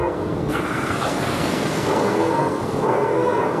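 Ocean surf washing in a steady rush, with a few faint steady tones underneath.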